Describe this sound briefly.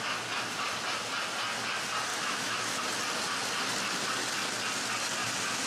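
Model railway trains running around a layout: a steady whirr and hiss of running locomotives with regular clicking of wheels over the rail joints.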